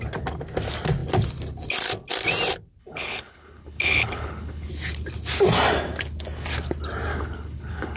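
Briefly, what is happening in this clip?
Cordless power tool running in short bursts as the transmission's tailshaft housing bolts are loosened.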